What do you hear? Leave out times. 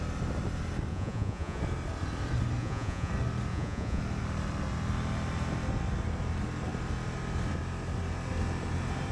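2023 Honda Transalp's 755 cc parallel-twin engine running on the road, its note rising and falling a little as the throttle changes, over steady wind and road noise.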